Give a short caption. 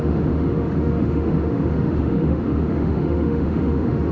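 Steady low rumble of an Airbus A320-family airliner's jet engines and rushing air heard inside the cabin during the climb after takeoff.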